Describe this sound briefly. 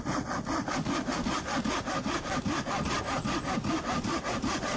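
Fiskars Xtract SW75 telescopic pruning saw cutting through a small tree trunk near its base, in quick, steady back-and-forth strokes that run on without a break.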